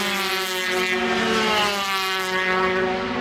Castle Donington, UK - British Motorcycle Grand Prix 2003 ... 125 ...
British Motorcycle Grand Prix 2003 ... 125 qualifying ... one point stereo to minidisk ... time approx ... commentary ...
Derby, UK, 11 July 2003